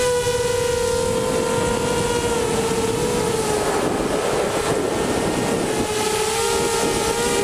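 Storm Racing Drone SRD250 V3 quadcopter's brushless motors and propellers whining steadily in flight, heard from the camera mounted on the drone, with rushing air noise. Around the middle the pitch drops and is swamped by the rush of air, then the whine comes back and climbs again near the end as the throttle changes.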